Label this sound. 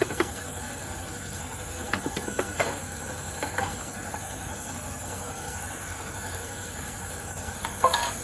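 workshop noise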